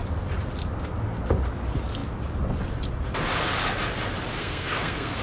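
Garden hose spraying water onto a car's bodywork: a loud, steady hiss that starts about three and a half seconds in and cuts off suddenly near the end. Before it, there are quiet wet rubbing sounds and small ticks from a soapy sponge being worked over the paint.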